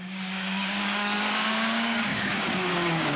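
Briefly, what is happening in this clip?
Citroën C3 rally car's turbocharged 1.6-litre four-cylinder engine at high revs through a corner.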